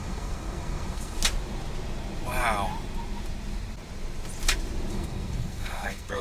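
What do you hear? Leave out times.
Cabin noise of a Tesla Model 3 Performance under way on a test track: a steady low rumble of tyre and road noise as the electric car gets up to speed.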